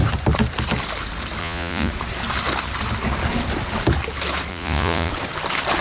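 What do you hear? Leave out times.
Kayak being paddled: the paddle splashing and swishing through the water, with scattered knocks and clicks of paddle and gear against the hull.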